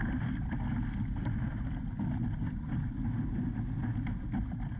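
Wind buffeting the microphone of a deck-mounted camera on an ILCA (Laser) sailing dinghy, a loud steady low rumble, over the rush and splash of water against the hull as the boat drives through chop.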